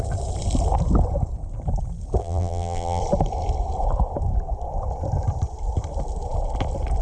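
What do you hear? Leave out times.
Water sloshing and gurgling around a submerged camera in shallow Lake Superior water: a muffled, continuous wash with a low rumble. A few sharp clicks come through now and then.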